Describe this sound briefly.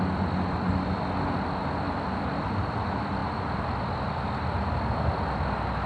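Distant road traffic, a steady wash of noise that swells and ebbs slowly.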